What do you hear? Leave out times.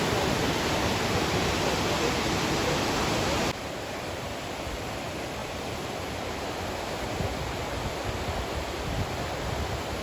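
Rushing white water of Johnston Creek pouring through the canyon, a steady noise of fast-flowing water.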